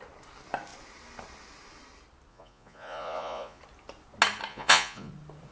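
People breathing hard against the burn of extremely hot chili nuts: a long breath out, then two sharp gasping breaths about half a second apart.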